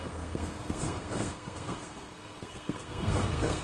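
A pen drawing on paper, very faint: a few light ticks and short scratches, with a brief run of scratching near the end.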